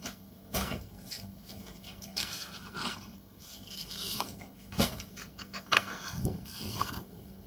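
Pages of an old paper-wrapped book being opened and turned by hand: faint rustling of paper with a few soft taps, the sharpest a little before the end.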